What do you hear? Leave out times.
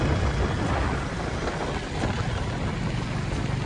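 Wind rumbling on the microphone over a motorcycle engine running while riding.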